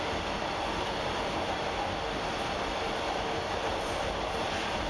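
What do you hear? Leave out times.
Inside a TTC Bombardier T1 subway car running through a tunnel: a steady rumble and rush of wheels on rail, with a few faint clicks.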